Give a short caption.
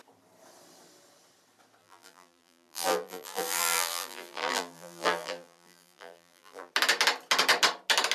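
Wood being worked by hand.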